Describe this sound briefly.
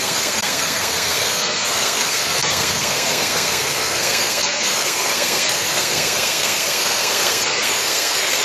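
Floodwater rushing down a street in a torrent.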